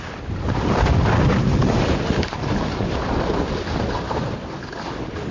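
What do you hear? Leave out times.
Wind buffeting the microphone during a fast downhill run on snow, with the hiss and scrape of sliding over a crusty snow surface.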